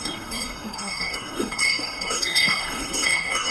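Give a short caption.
Bells on grazing cattle clanking irregularly, several bells of different pitch ringing and overlapping.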